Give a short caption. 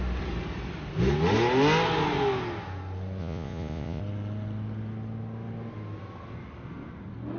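Sports and classic cars accelerating past one after another, their engines rising in pitch as they pull away.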